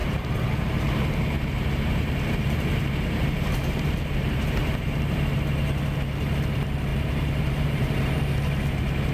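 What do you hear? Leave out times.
Scania coach's diesel engine and tyre noise heard from inside the cabin near the rear, a steady low drone while cruising on the expressway.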